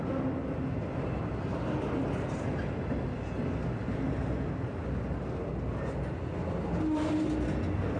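Freight train's autorack cars rolling past: a steady rumble of steel wheels on the rails, with a brief louder sound about seven seconds in.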